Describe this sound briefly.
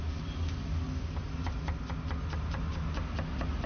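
Meat cleaver chopping braised meat on a round wooden chopping block.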